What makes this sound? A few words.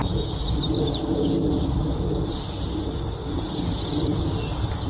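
wind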